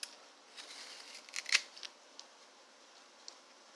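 Biting into a red apple and chewing it: a quick cluster of sharp crunches, loudest a little before halfway, then a few lighter chewing clicks.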